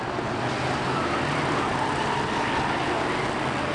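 Several stock car racing engines running at speed together, a steady blend of engine noise as the pack races through a corner, with one car passing close by.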